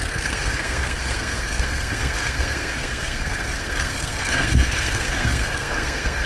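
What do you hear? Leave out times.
Outboard motor running steadily with water washing along the hull and wind on the microphone.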